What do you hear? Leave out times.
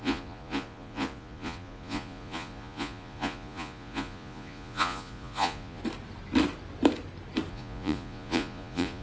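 Thin pieces of matcha-dusted ice being bitten and crunched close to a clip-on microphone.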